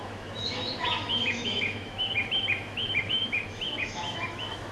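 Bird-like chirping: a quick run of short two-note chirps, alternating higher and lower, for about four seconds over a steady low hum.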